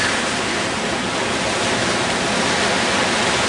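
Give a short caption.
Ocean surf breaking and washing up a sandy beach.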